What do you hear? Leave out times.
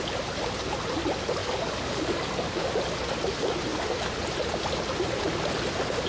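Fast-flowing stream water rushing and splashing over rocks, a steady babbling run of water.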